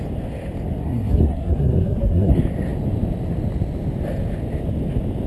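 Wind rushing over the microphone of a GoPro HD Hero2 mounted on a moving bicycle: a steady low rumble.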